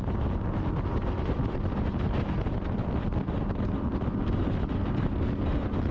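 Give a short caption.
Outboard motor of a fishing boat running steadily under way, its engine tone held level, with wind buffeting the microphone and water rushing past the hull.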